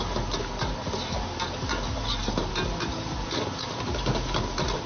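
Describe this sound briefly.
Metal spatula scraping and clacking against a steel wok as meat is stir-fried over high heat, over steady loud sizzling.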